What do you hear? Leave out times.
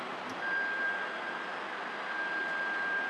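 FABX XL 3D printer homing its X, Y and Z axes.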